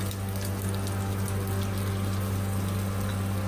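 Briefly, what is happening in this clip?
Ginger and garlic sizzling in hot oil in a wok, with a steel spatula stirring and scraping against the pan.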